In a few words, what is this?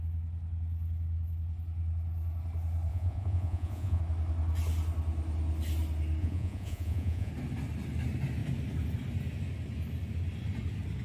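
freight train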